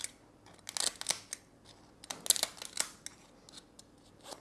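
Kitchen scissors snipping and crunching through the shell of a steamed mud crab, in short clusters of sharp snips: about a second in, again around two and a half seconds, and once more near the end.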